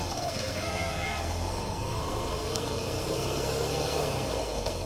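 Hero Hunk single-cylinder motorcycle engine running as the bike rides along a street, its note gliding up and down. A vehicle horn toots for about a second, about a second in.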